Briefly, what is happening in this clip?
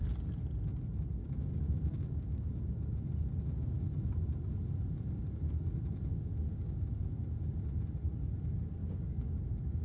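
Boeing 747-8 takeoff heard from a window seat in the cabin: a loud, steady rumble of engines and rushing air.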